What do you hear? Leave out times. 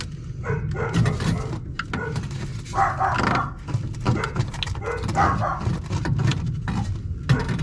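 A dog barking repeatedly in irregular bouts, single barks and quick runs of several.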